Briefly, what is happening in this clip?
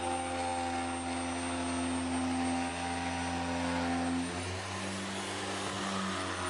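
Festool TPE-RS 100 carpet remover running continuously, its oscillating blade scraping glued carpet residue off a screed floor. A steady electric-motor hum and buzz whose pitch shifts a little at times as the blade bites into the residue and eases off.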